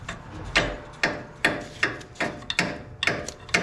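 Hand tools, most likely pliers, working on metal suspension parts: a run of sharp metallic knocks and clacks, about two a second, each ringing briefly.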